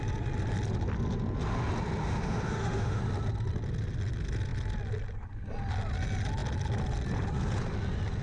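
Wind rushing over an onboard camera and a steady low rumble from a SUPERMAN Ultimate Flight launched roller coaster train running along its track. The rush dips briefly about halfway through.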